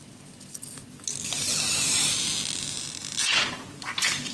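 Plastic protective film being peeled off a new Huawei Y7 Prime 2018's screen. A steady high hiss of peeling starts about a second in, followed by a loud crackle about three seconds in and a shorter one just after.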